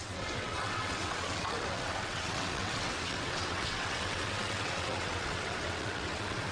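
A steady roar of background noise with a few faint clinks, fitting a ladle against a steel stockpot and a bowl while pho broth is served.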